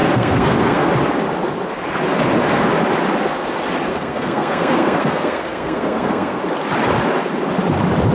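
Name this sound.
water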